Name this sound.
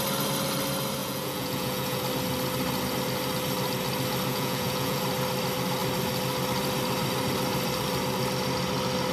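lathe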